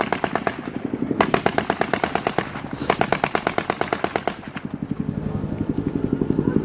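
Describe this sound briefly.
Automatic gunfire.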